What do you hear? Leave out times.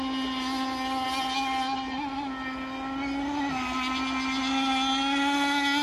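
Radio-controlled model racing boat running at speed across the water.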